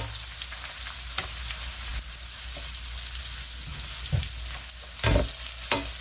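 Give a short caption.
Eggs and sausage patties sizzling steadily in a nonstick electric skillet, with a plastic spatula scraping and tapping against the pan now and then as the eggs are pressed flat and their yolks broken.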